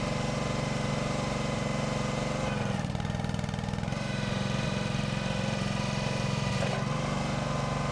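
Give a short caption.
Huskee 27-ton log splitter's small gas engine running steadily, driving the hydraulic pump while the log lift is worked.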